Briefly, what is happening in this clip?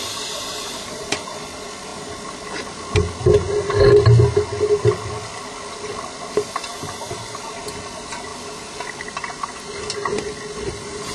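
Scuba diver breathing underwater through a regulator.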